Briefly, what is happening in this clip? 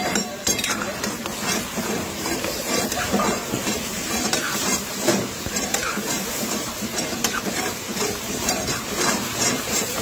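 Chicken pieces and tomatoes sizzling in hot oil in a metal karahi while a metal spatula stirs them, scraping and clinking against the pan again and again.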